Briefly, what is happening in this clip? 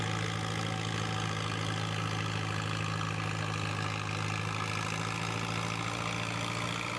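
Vintage Case tractor engine running hard as it pulls a weight-transfer sled.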